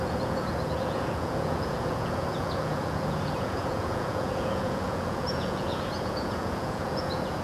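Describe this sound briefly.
Steady outdoor ambience: an even buzzing hum with one constant droning tone, and faint, scattered bird chirps.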